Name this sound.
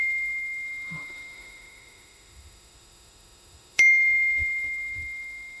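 notification chime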